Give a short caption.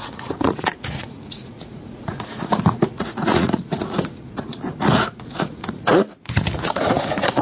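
Cardboard shipping case being opened and unpacked by hand: scraping and crackling of cardboard and tape, with sharp knocks as shrink-wrapped card boxes are set down and stacked on a table.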